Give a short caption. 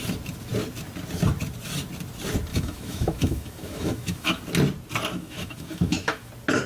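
Irregular metal clicks, knocks and rubbing as a hand grips and twists the chrome pop-up drain tailpiece and its brass nut, working a stuck threaded joint loose. A few sharper knocks stand out among the lighter clicking.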